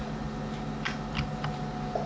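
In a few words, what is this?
computer keyboard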